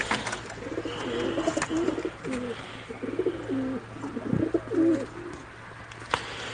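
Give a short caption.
Domestic pigeons cooing in a loft.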